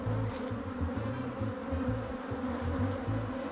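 Honeybees buzzing steadily in a continuous hum around an open hive, many bees in the air during the inspection.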